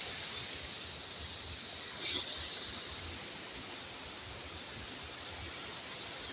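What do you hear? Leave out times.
Water rushing steadily over a reservoir's masonry spillway, which is overflowing after heavy rain.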